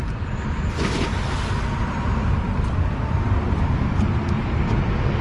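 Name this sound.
car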